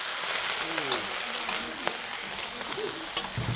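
Chopped chicken sizzling in hot oil in a wok just after it is tipped in, a steady hiss, with a metal spatula clicking and scraping against the pan a few times as it is stirred.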